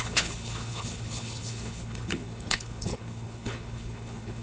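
Whiteboard eraser rubbing and a dry-erase marker writing on a whiteboard: faint rubbing with a few light taps, over a steady low hum.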